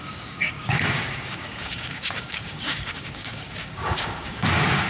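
A few scattered thuds and knocks, the loudest about a second in and again near the end, over a quiet outdoor background.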